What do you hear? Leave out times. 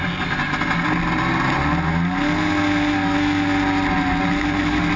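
Honda FL400 Pilot's single-cylinder four-stroke engine running under load, revs climbing and easing off several times as it drives.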